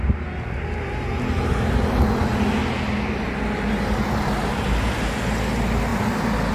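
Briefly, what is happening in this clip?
A motor vehicle passing.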